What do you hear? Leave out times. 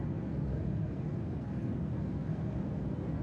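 Jet airliner cabin noise: a steady, dense rumble of engines and airflow heard from inside the cabin, shifting slightly a couple of times as the footage cuts between flight stages.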